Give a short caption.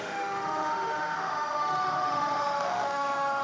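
Several fire truck sirens sounding at once over a truck engine.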